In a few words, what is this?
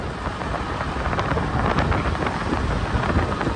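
motorbike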